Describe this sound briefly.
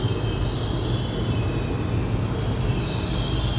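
Installation soundscape: a steady low rumble and hiss with shifting, blocky high whistling tones that step in pitch and come and go.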